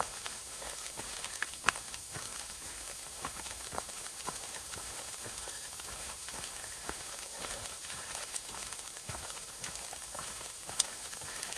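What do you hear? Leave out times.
Light rain: scattered drops ticking irregularly.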